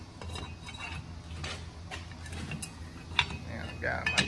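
Scattered metallic clicks, clinks and rattles of rusty parking-brake shoes, springs and hardware being handled against the rear brake backing plate.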